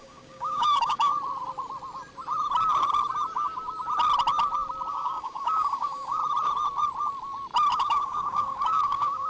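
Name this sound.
zebra dove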